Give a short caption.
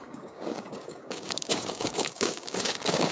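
Dense crunching and clattering of rounded beach stones, footsteps and scuffing on a cobble shore.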